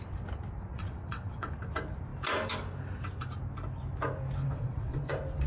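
Hand tools clinking and knocking against the steel trailer tongue and jack mounting as someone works underneath, in irregular taps and clicks, with one loud ringing clank about two and a half seconds in and a second just after.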